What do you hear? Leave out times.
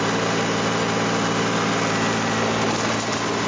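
Cat D5 bulldozer's diesel engine running steadily.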